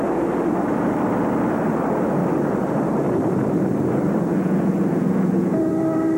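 Propeller aircraft engine drone: a steady rushing noise, joined near the end by a steady pitched engine hum.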